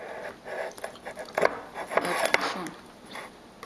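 Close-up handling sounds: a ceramic plate and soft pieces of peeled sugar apple being moved on a table, with a few sharp clicks. A brief spoken word comes near the end.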